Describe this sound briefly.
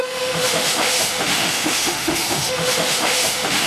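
Puffing Billy steam locomotive hissing steam.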